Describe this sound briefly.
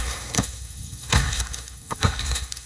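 Gränsfors Bruk mini hatchet chopping into a thin standing sapling.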